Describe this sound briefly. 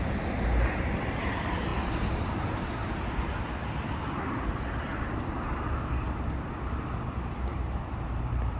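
Road traffic: a steady low rumble of vehicles.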